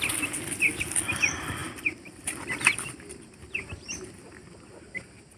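Young Aseel chicks giving short, high peeps here and there, with a few light taps and rustles.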